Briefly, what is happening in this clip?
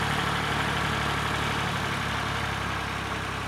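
Massey Ferguson 135 tractor engine running steadily as the tractor drives along carrying hay bales on its rear pallet forks.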